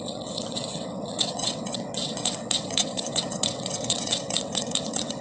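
Mustard seeds crackling and popping in hot sunflower oil in a small cook pot: a scatter of sharp little clicks that starts about a second in and grows busier.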